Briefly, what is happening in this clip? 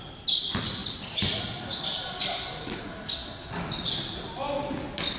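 Basketball being dribbled on a hardwood gym floor, with sneakers squeaking in short high chirps and players calling faintly, all echoing in a large gym.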